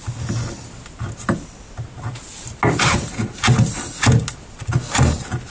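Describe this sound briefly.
Chef's knife slicing a green vegetable on a wooden chopping board: a run of short knocks as the blade meets the wood.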